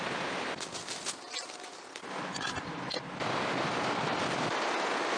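Tinder fire crackling: scattered sharp pops, the loudest about three seconds in, then a steady hiss.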